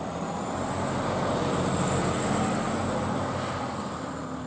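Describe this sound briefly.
Emergency vehicle siren.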